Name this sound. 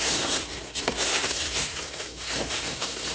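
tissue paper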